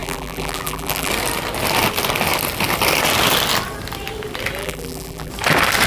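Clear plastic packaging crinkling and rustling as it is handled, in scattered bursts, with one short, louder burst about five and a half seconds in.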